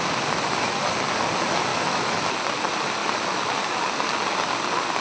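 Muddy floodwater rushing steadily through a swollen stream.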